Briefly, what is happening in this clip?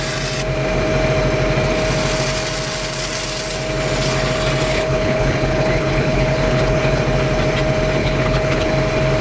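Arc welding on 12-inch steel pipe: the welding arc sizzling with a steady hum.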